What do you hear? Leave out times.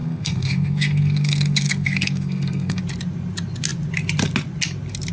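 Utility knife blade slicing and scraping shavings off a bar of soap: many crisp, crackling cutting strokes at an uneven pace, a few of them longer scrapes. A low steady hum runs underneath.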